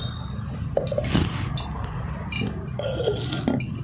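A few light knocks and handling noises: a wooden rolling pin set down on a wooden rolling board, then hands taking soft dough from a steel bowl, over a steady low hum.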